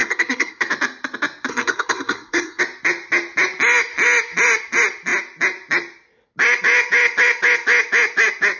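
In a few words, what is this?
duck call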